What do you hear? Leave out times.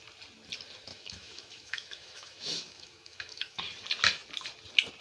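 Close, wet eating sounds of people eating rice and chicken curry by hand: chewing and lip smacks, with fingers mixing rice on plates.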